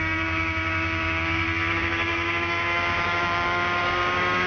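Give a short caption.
Motorcycle engine at high revs heard from an onboard camera at speed around a race track, its pitch rising and falling slowly as the throttle changes.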